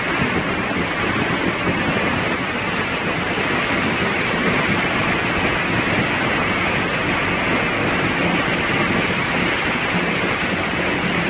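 Drying and polishing machine for wooden coffee stirrers running, its rotating drum giving an even, unbroken rushing noise.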